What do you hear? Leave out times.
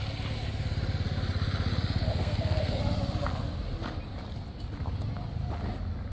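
A motor vehicle engine, with the character of a motorcycle, running nearby.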